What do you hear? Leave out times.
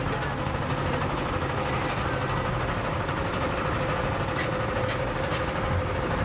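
Electric stainless-steel sugarcane juicer running with a steady hum as its rollers crush cane stalks being fed through.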